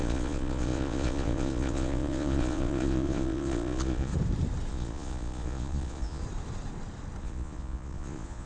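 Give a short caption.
Electric bike's rear hub motor whining under throttle.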